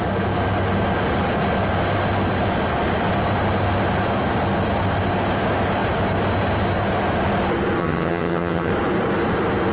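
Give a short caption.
Helicopter in flight heard from inside the cabin: a loud, steady drone of engine and rotor.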